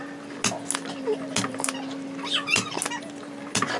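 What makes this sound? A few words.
desoldering tools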